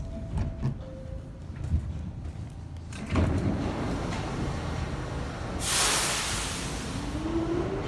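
New York City subway train rumbling through a station. About five and a half seconds in there is a loud burst of air hiss, and near the end an electric motor whine rises in pitch as the train picks up speed.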